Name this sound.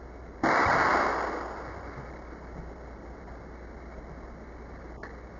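pellet gun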